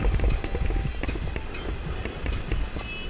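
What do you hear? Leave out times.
Wind rumbling on the microphone of a handlebar-mounted camera during a slow street ride, with many irregular sharp clicks and rattles from the bike.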